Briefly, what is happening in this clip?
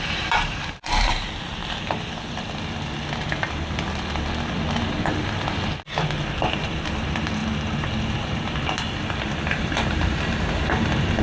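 Yellowfin tuna in sauce sizzling in an electric pan, a steady hiss, with sharp clicks and scrapes of a metal fork and spoon against the pan as the fish is lifted out. The sound breaks off briefly a few times.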